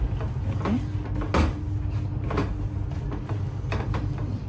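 A gloved hand kneading minced meat for kofta in a plastic bowl: a few irregular soft squelches and slaps, the sharpest about one and a half seconds in.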